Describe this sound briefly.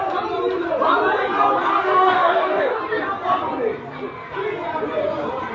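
Crowd chatter: many people talking over one another, with no single voice standing out for long.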